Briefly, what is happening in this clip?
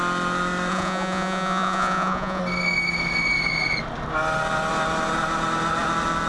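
Peugeot 106 rally car's engine heard from inside the cabin, revving hard and climbing in pitch through the gears, with the pitch dropping at each change.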